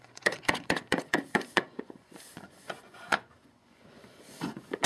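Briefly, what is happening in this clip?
Quick clusters of light taps and clicks from small plastic toy figures being handled and tapped against a hard surface.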